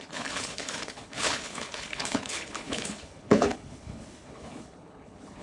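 Clear plastic wrapping crinkling as it is pulled off a new stainless steel kadhai, with one sharp knock about three and a half seconds in.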